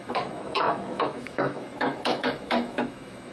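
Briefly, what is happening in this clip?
Foosball play: the ball knocked by the plastic players and bouncing off the table, a quick irregular string of sharp knocks and clicks.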